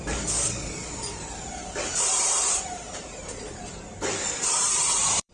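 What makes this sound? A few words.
circular saw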